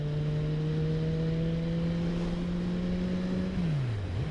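Motorcycle engine under acceleration at road speed, its pitch rising steadily over a rush of wind noise. Near the end the pitch drops sharply and settles lower, as with an upshift.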